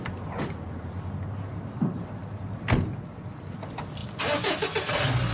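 A car engine running, getting much louder about four seconds in, with a single knock about two and a half seconds in.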